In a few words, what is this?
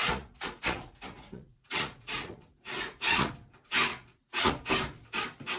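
power drill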